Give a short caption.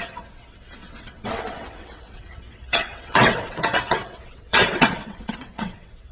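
A stainless-steel lidded serving dish being handled: its metal lid is lifted and tilted, clinking and scraping against the dish rim in a string of sharp knocks.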